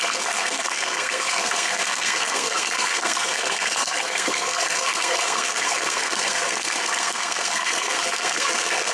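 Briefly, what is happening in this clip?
Heavy rain falling steadily on a flooded field, an even, unbroken hiss.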